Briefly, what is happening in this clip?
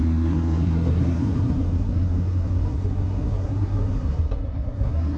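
BMW R1150GS boxer twin engine running under way, its note rising and falling gently with the throttle.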